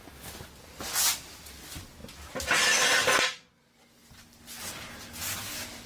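Scraping and rustling handling noises in a garage, loudest about two and a half seconds in, then cut off suddenly into a moment of dead silence.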